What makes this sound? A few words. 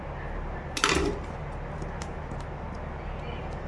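knife cutting box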